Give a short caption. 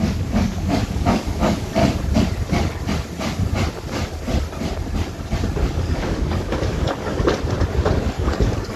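Steam locomotive Pendennis Castle, a GWR Castle-class 4-6-0, hauling the train, heard from a carriage window close behind it: steam hiss and wheels clattering over the rails.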